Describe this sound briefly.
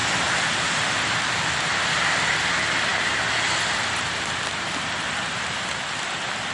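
Tube sparklers made with various metal powders burning with a steady hiss and scattered crackles.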